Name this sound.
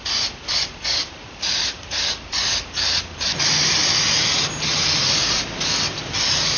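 spray can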